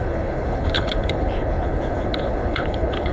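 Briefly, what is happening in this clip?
European starlings pecking at a seed and nut mix on a platform feeder: irregular sharp taps and clicks of beaks striking seed and tray.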